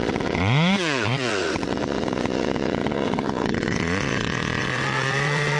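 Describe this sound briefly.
Gas-powered top-handle chainsaw revved in a series of full-throttle bursts while cutting a maple stem. Each burst climbs to a high, flat pitch and falls back, and the pitch sometimes holds lower for a moment as the chain bites into the wood.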